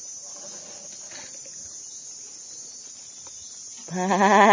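Steady high-pitched drone of insects. About four seconds in, a man lets out a long, wavering drawn-out call, louder than the insects.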